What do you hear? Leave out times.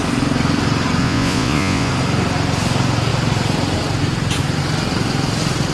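Steady low hum of a running motor.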